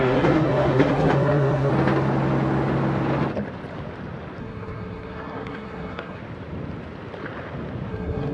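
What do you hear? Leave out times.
Traffic on a highway: cars and pickup trucks passing, their engines and tyres making a steady noise.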